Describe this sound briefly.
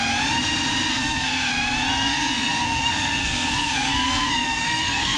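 GEPRC CineLog35 cinewhoop quadcopter's brushless motors and ducted propellers whining, the pitch wavering up and down as the throttle changes.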